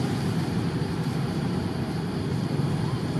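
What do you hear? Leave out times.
Steady low background drone of distant engine noise.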